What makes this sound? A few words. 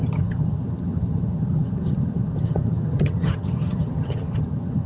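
thump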